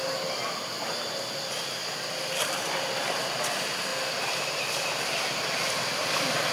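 Steady outdoor background noise with a few faint clicks and one sharp click near the end.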